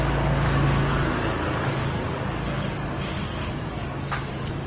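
Road vehicle running along with traffic noise: a steady engine hum and road noise, a little louder in the first second or so, with a short click about four seconds in.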